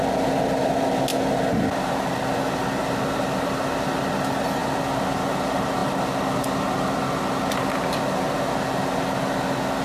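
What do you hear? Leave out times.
A small electric fan running steadily, a whirring hiss with a low steady hum under it. A few faint clicks come through.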